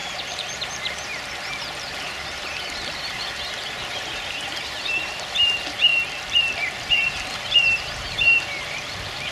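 Small birds singing and twittering, with a run of about eight short, evenly spaced piping notes in the second half, over the faint steady rush of a river.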